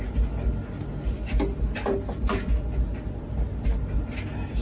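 A few sharp plastic clicks and knocks about one and a half to two and a half seconds in, as a plastic component is taken out of a gas combi boiler and handled, over uneven low rumbling from the handheld microphone being moved.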